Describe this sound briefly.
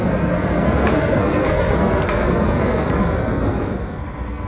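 Walt Disney World monorail train passing on its elevated concrete beamway.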